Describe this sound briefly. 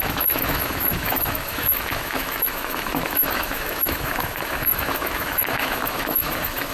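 Mountain bike riding down a rocky singletrack: tyres crunching over loose stones and the bike knocking and rattling at irregular intervals, over a steady hiss.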